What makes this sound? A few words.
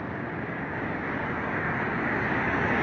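wind and jet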